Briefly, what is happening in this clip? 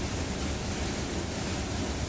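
Rain-swollen waterfall on a monsoon stream pouring hard over rocks into a pool: a loud, steady rush of water.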